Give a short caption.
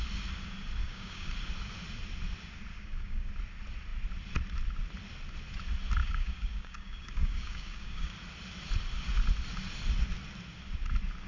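Wind buffeting an action camera's microphone over the rumble and rattle of a mountain bike descending a fast dirt trail, with a few sharp knocks from bumps.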